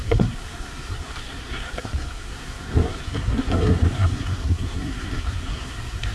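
Kayak paddle strokes in calm water: soft splashes and drips as the blade dips and lifts, with a sharp knock under half a second in, over a steady low rumble.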